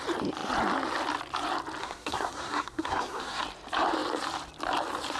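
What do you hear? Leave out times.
Gloved hand kneading and squeezing a thick, wet, oily bait mash of ground pellets and fish in a plastic bucket: repeated irregular squelches with small sharp clicks.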